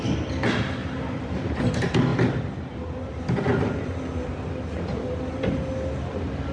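Tracked excavator running steadily while its attachment tears up tram track, with irregular crunching and scraping of steel rail and concrete, loudest about two seconds in.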